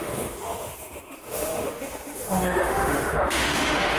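Indistinct voices in a sports hall, getting busier about two and a half seconds in, with a sudden sharp sound about half a second before the end.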